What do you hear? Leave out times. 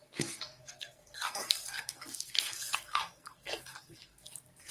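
Close-miked eating by hand.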